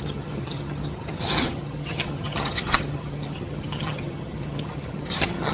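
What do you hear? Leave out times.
A person chewing food close to the microphone, with scattered wet mouth clicks.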